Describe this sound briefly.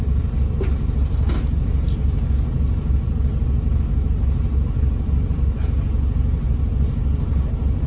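Interior sound of a Volvo B5TL / Wright Gemini 3 double-decker bus running: a steady low rumble.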